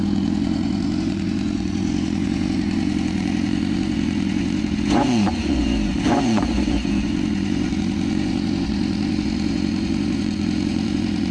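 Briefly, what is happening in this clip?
BMW S 1000 RR inline-four engine breathing through an SC Project slip-on silencer, idling steadily.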